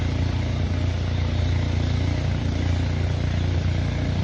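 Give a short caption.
A small boat's motor running steadily under way, with water rushing past the hull.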